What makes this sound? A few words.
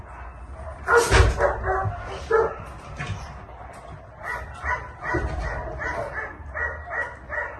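dog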